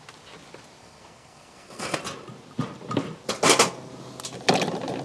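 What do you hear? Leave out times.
Split wooden kindling sticks knocking and clattering as they are laid into a titanium folding wood stove: a handful of separate clunks.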